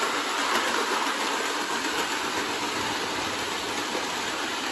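Hornby class 370 APT OO-gauge model train running around tight second-radius train-set curves: a steady, even running noise from its motor and wheels on the track.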